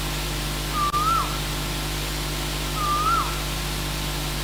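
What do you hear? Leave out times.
A bird calling faintly.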